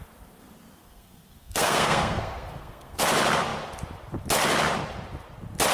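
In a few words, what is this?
revolver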